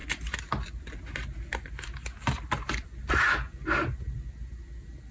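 Sticker sheets and planner paper being handled: a scatter of light small clicks and taps, with a short papery rustle about three seconds in and a fainter one just after.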